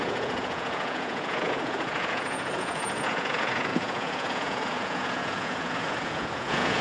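Mercedes-Benz Unimog U 4023's four-cylinder diesel running at low revs as the truck crawls over snow-covered rocks. Near the end a louder steady rush of running stream water comes in.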